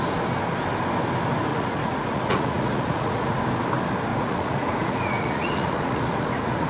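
Steady outdoor hiss with scattered faint, high bird chirps and a couple of single sharp taps. No drumming roll is heard.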